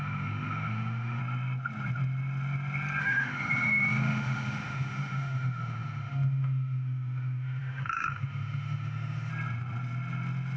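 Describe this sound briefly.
Caterham 420R SV's four-cylinder engine running hard at speed on track, its pitch rising and falling as the driver works through the gears, with wind rushing over the open cockpit. A short sharp noise.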